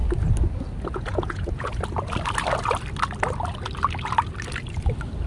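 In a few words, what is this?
water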